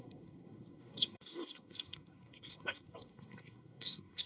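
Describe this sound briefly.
A person chewing crunchy food, with scattered sharp clicks and crunches.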